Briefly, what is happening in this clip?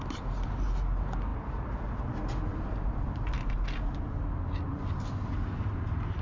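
Steady low outdoor rumble, with scattered light clicks and taps as BMX handlebars are set into the stem clamp and its faceplate and bolts are handled.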